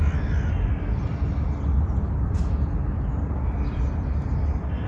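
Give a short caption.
Kea, the New Zealand mountain parrot, calling.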